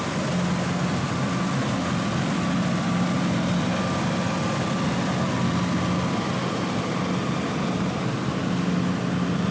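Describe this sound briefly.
Kubota tractor's diesel engine running steadily under load as it pulls a rotary tiller through flooded paddy mud.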